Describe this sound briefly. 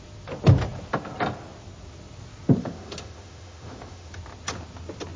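Thumps and knocks in the cab of a Ford ambulance as a man climbs into the driver's seat.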